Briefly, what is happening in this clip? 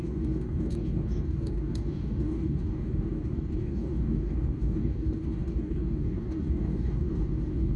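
Steady low rumble of a moving vehicle.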